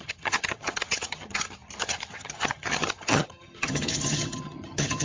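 Crinkly plastic snack packets handled and torn open, with many sharp crackles. Then hard chocolate discs are poured into a glass bowl, clattering against the glass in two pours near the end.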